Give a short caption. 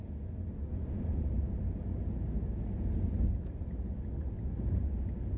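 Steady road and tyre noise with engine hum inside a car cruising on an expressway.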